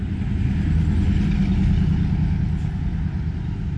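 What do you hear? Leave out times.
Street traffic at night.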